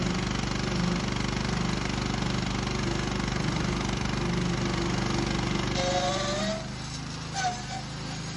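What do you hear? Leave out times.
Woodland Mills HM130MAX portable bandsaw mill, its engine running under load as the band blade cuts through an ash log.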